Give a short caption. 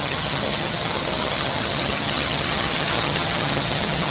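Sea surf breaking and washing up over a flat sandy beach: a steady hiss of foaming water.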